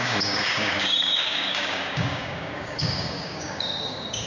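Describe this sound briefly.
Basketball bouncing on a hardwood gym floor during play, with players' and coaches' voices calling out, all echoing in a large sports hall.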